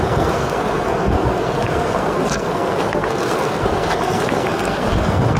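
Steady rush of a river running over a stony bed and riffle, with a few faint clicks and an occasional low rumble of wind on the microphone.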